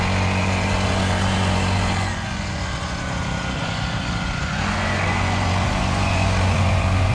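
Motorcycle engine running while riding, its note easing off about two seconds in, picking back up about four and a half seconds in, and dropping away near the end.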